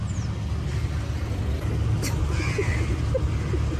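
Car engine idling with a steady low rumble, with a few light knocks and a sharp click a little over two seconds in.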